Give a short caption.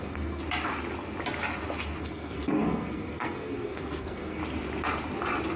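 Metal ladle stirring a thick, simmering tomato-based corn and capsicum gravy in a kadai.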